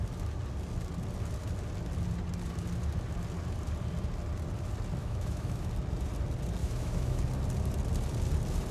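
Steady low rumble inside a moving car's cabin: tyre and engine noise on a rain-soaked road, growing slightly louder in the second half.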